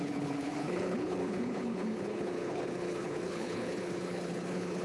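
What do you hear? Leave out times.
V6 outboard motor running steadily at speed and pushing the ski boat along, with the hiss of the churning wake.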